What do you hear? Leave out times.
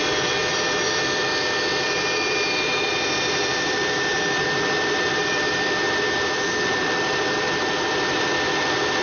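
CNC router spindle running at high speed and cutting a wooden column turned on a rotary axis: a steady whine of several high tones over the constant hiss of the cut.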